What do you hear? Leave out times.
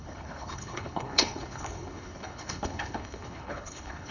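Scattered light clicks and clinks of small hard objects.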